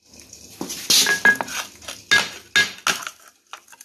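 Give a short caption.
Rounding hammer striking a hot skillet blank in the cup of a swage block.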